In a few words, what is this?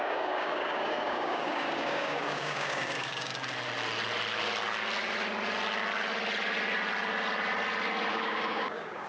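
aircraft engine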